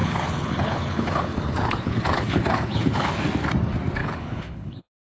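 Hoofbeats of a horse galloping on a dirt race track, a run of irregular strokes that fades out to silence about five seconds in.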